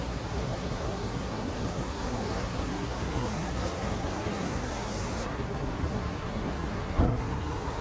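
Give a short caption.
Steady rushing of a fast river current.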